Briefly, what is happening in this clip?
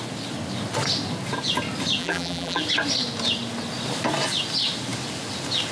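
Short, light clinks of steel as a square bar is handled and set into a homemade screw clamp, with birds chirping again and again in the background: many quick, high, falling chirps.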